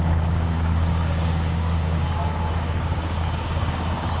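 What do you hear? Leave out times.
German Air Force NH90 TTH twin-turboshaft helicopter running on the ground with its rotors turning: a steady deep rotor and engine hum under a steady high turbine whine.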